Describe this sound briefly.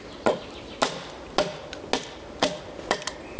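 A hatchet chopping into a standing log.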